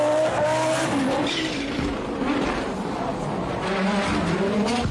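Audi quattro Group B rally car's turbocharged five-cylinder engine revving hard at speed. Its pitch climbs, drops off about one and a half seconds in, and builds again near the end.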